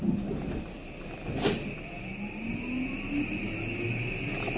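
JR West 323 series EMU's Mitsubishi full-SiC VVVF inverter and traction motors whining, several tones rising steadily in pitch as the train accelerates, heard inside the car. A steady high tone runs underneath, and there is a single sharp click about one and a half seconds in.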